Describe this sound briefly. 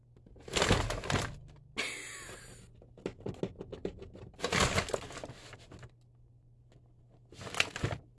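Rabbit rummaging in a cardboard shoebox, rustling the tissue paper and bumping the box and boots.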